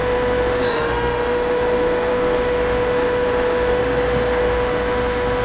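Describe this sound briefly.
Portable induction cooktop running with a steady hum, under a pot of sauce simmering and bubbling.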